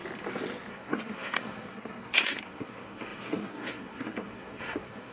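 Plastic ride-on toy push car rolling over asphalt, its plastic wheels and body giving a low rolling noise with scattered small clicks and knocks, a sharper one about two seconds in.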